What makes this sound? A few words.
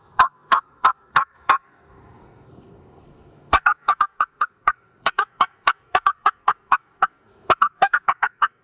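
turkey call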